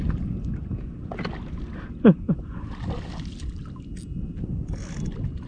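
Wind rumbling on the microphone and water around a kayak, with the gears of a fishing reel clicking as a hooked redfish is fought. About two seconds in, a sharp falling squeak, quickly followed by a shorter one.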